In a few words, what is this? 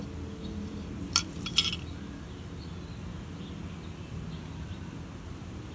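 glass jar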